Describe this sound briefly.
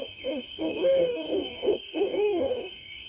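Night ambience with repeated owl hooting in two long runs, over a steady high chirring trill.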